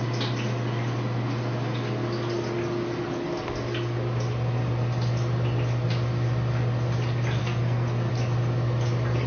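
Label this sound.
water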